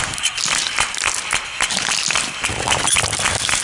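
Leaves rustling and crackling as they are handled, a string of small irregular clicks.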